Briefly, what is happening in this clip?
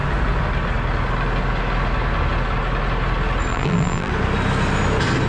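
Fermec loader's diesel engine running steadily, its pitch rising and falling with the throttle as the loader carries and dumps corn-stalk bedding, with a few sharp knocks from the loader and bucket.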